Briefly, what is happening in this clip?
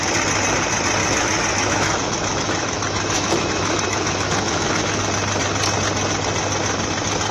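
Electric fruit-chopping mill running with a steady low hum, chopping strawberries tipped into its hopper.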